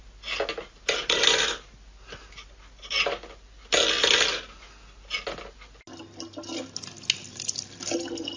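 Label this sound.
water tap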